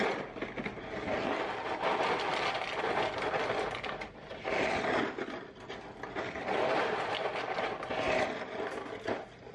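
Dry bow-tie (farfalle) pasta being poured into a pot of rapidly boiling water, in a few swells, over the water's bubbling. A single sharp knock near the end.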